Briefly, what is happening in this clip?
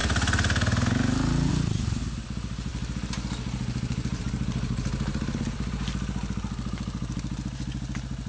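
2001 Yamaha Warrior ATV with a 446 cc stroker single-cylinder four-stroke engine, running and being ridden.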